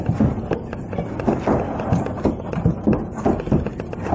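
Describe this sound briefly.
Crow tapping on a skylight and roof, heard from inside below the glass.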